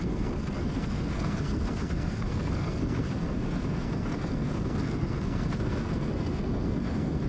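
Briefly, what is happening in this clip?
Steady, loud rumble of wind on a handlebar-mounted camera's microphone, mixed with tyre and bike noise from a mountain bike riding a dirt singletrack.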